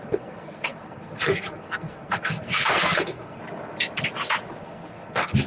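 A computer keyboard being handled and its keys pressed: a dozen or so scattered clicks and knocks at an irregular pace, with a short rustle about two and a half seconds in.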